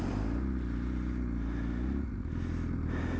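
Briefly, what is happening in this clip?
BMW S1000RR's inline-four engine running at low revs close to the microphone.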